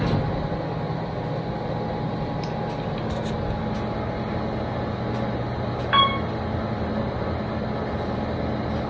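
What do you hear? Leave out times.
Hotel passenger elevator.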